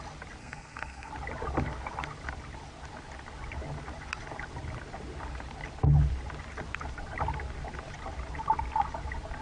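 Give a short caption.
Kayak being paddled: a steady low rumble of water on the plastic hull with small drips and ticks.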